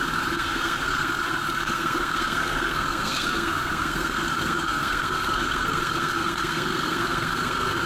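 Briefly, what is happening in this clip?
Enduro motorcycle engine running steadily at a nearly constant speed, with a few sharp clicks from the bike or trail over the top.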